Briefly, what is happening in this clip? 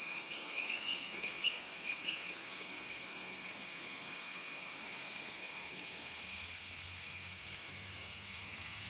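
Tropical forest ambience: a steady high-pitched insect drone, with short runs of bird chirps now and then.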